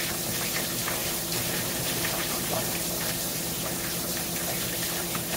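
Chicken wings deep-frying in a skillet of hot oil: a faint, steady crackle of many small pops from the bubbling oil.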